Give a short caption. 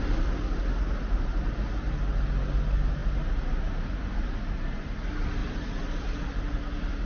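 Street ambience of a resort town, made up of a steady low rumble of road traffic with cars passing.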